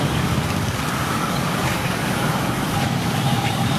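Steady street traffic noise: a continuous low rumble of vehicle engines passing on a wet road.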